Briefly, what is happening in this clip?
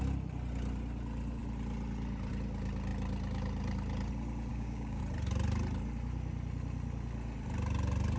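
New Holland 3630 tractor's diesel engine running hard and loud at steady revs while it drives an 8-foot rotavator through field soil.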